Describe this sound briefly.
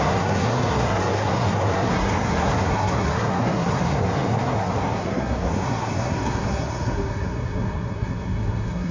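Road traffic on a city street: cars driving past.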